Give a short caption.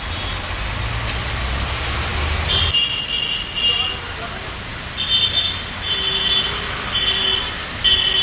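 Busy street noise of traffic and an indistinct crowd of voices, with a heavy low rumble.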